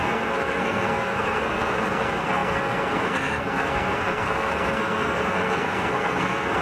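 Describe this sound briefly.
Concrete pump with mixer running steadily.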